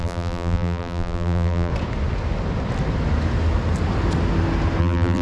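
Busy street ambience: a steady low rumble of road traffic, with a few faint clicks.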